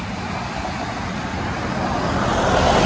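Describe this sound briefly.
Road traffic going by, one vehicle after another, each passing swelling and fading over a steady low engine rumble.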